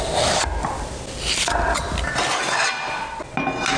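Kitchen knife cutting through raw pumpkin flesh and meeting a wooden chopping board, in a few scraping strokes. Near the end a stainless steel pot clinks and rings briefly.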